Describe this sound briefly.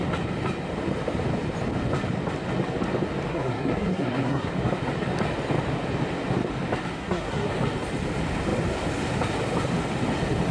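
Class 205 'Thumper' diesel-electric multiple unit heard from a carriage window while on the move: a loud, steady rumble of the train running along the track.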